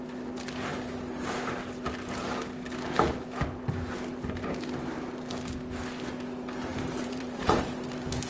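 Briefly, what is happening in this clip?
Hands kneading crumbly shortcrust dough with chopped nuts and candied cherries on a wooden tabletop: a steady rustling and squishing of the crumbs, broken by several sharp knocks against the table.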